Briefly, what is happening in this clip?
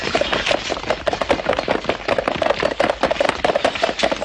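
Battle din: a dense, rapid clatter of many small impacts, with a crowd of men yelling.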